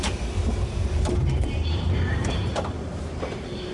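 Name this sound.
subway train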